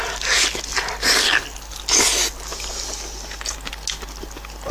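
Close-up mouth sounds of biting into and chewing saucy braised sheep head meat: wet, smacking bites in several loud bursts in the first half, then softer clicks and smacks of chewing.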